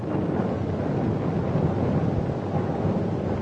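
A loud, rumbling rush of noise that swells up in the first half-second and then holds steady.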